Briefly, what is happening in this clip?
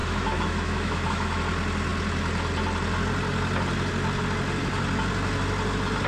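Caterpillar backhoe loader's diesel engine running steadily under the operator's seat as the machine is driven, its note shifting a couple of times.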